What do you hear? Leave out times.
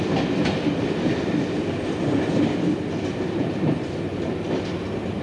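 Diesel locomotive hauling a train of passenger coaches away, its engine running steadily, with wheels clicking over rail joints and pointwork.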